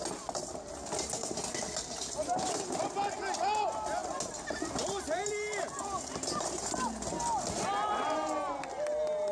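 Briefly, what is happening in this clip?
Spectators shouting and cheering over a full-contact armoured fight, with repeated sharp clanks and knocks of steel weapons striking plate armour and shields.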